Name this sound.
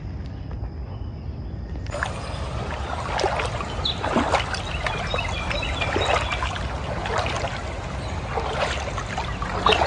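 creek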